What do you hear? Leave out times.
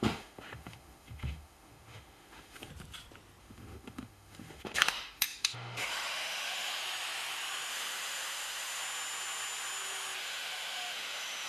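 Several sharp knocks on a wooden beam.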